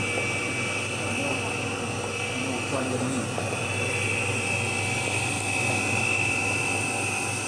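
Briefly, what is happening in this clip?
Stainless-steel colloid mill running steadily while grinding soaked tiger nuts into milk, the slurry recirculating from the return pipe back into the hopper.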